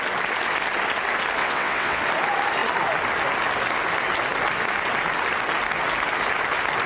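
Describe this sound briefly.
Studio audience applauding, steady and sustained without a break.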